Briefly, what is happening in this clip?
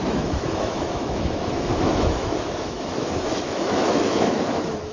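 Steady rushing noise of a snowboard run: the board sliding and scraping over snow, with wind buffeting the camera's microphone.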